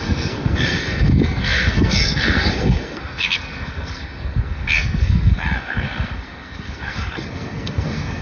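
A bird calling several times in short, separate calls, over low rumbling noise.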